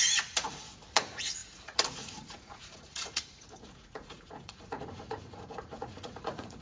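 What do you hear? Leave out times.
Gloved hands handling and fitting a spin-on fuel filter: scattered clicks, taps and rubbing.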